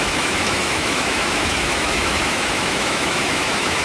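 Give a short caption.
Heavy rain falling steadily.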